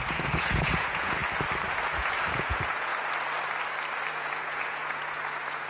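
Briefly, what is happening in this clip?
Audience applauding.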